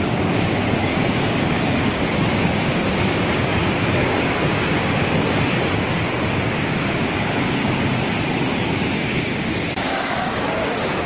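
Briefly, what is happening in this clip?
Steady rushing noise of the Parvati River in full flood, fast muddy water running high in its channel.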